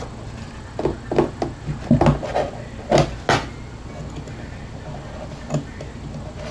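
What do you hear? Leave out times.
Small irregular clicks, taps and scrapes of a metal craft tool and metal brads being worked into cardstock, the prongs pressed and bent into place.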